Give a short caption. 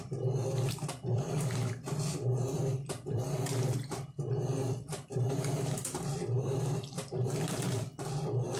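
Electrolux LM08 8 kg top-loading washing machine agitating on its turbo setting.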